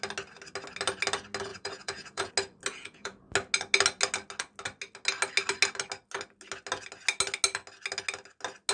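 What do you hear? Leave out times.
Metal spoon stirring slime in a glass dish: rapid, continuous clinking and scraping of metal against glass.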